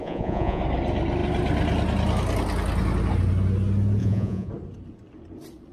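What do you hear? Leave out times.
Bicycle rolling on a concrete road with wind rushing on the microphone.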